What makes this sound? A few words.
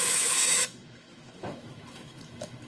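aerosol spray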